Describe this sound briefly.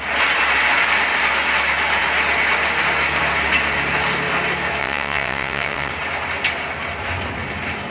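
Bicycle rear wheel spun by turning the pedals by hand on the kickstand.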